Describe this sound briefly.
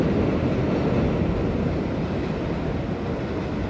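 New York City Subway R142A train's electric propulsion as it starts and accelerates.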